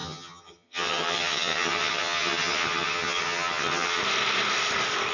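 Electric drill starting abruptly about half a second in and then running steadily at full speed, boring a hole through a wall.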